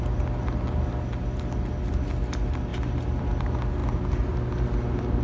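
Angora rabbits chewing hay: a run of small, irregular crunching clicks over a steady low hum.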